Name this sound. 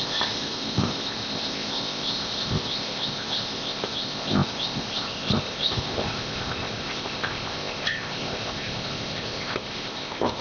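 animal calls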